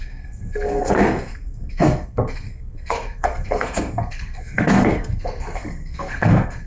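A lifeboat's storage locker lid being shut and its turn-button fastener worked by hand: a string of hard clacks and knocks, the loudest about five seconds in and another about six and a half seconds in.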